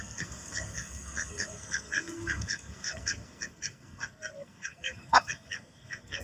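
Mallard ducks quacking in a run of short quacks, about three a second, with one louder quack about five and a half seconds in.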